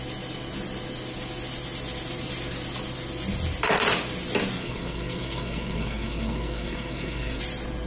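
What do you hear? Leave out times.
A small tool rubbing and scraping on a phone's screen-connector flex cable.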